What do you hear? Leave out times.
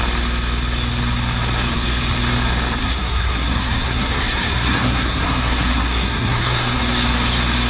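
Cabin noise of a Beechcraft Baron 55 in flight: its twin piston engines and propellers drone steadily.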